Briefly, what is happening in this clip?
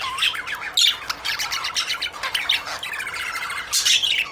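Pair of budgerigars courting and mating.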